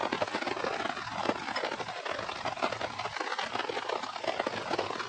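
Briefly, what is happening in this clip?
Steady patter of rain, with a small kindling campfire crackling and popping.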